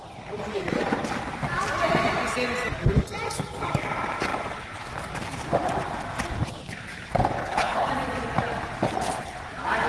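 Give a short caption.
Children's voices talking and calling across the tennis hall, with scattered sharp knocks of tennis balls being struck by rackets and bouncing on the clay court.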